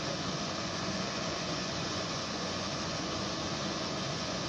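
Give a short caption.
Fire engine running steadily at a fire scene: a constant engine hum under a loud rushing noise.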